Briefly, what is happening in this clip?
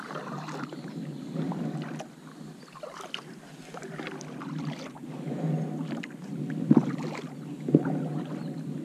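Kayak paddle strokes in an inflatable kayak.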